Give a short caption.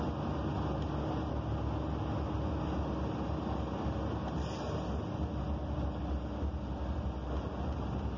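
Inside a 2013 Gillig Low Floor transit bus under way: its Cummins ISL9 inline-six diesel runs steadily under continuous road and tyre noise.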